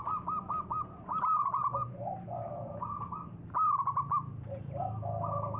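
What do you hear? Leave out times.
Zebra dove (perkutut) cooing loudly, phrase after phrase: each phrase is a quick run of rattling staccato notes that ends in a few louder, fuller coos.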